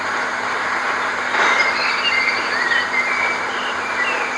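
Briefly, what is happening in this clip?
Woodland ambience.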